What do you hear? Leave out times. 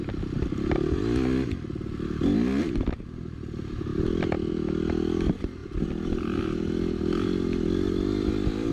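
Dirt bike engine running under way, its revs rising and falling, with clattering and knocks over rough ground.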